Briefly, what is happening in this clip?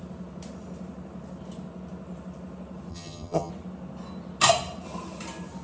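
Steel kitchen utensils and containers handled on cupboard shelves: short knocks and clinks.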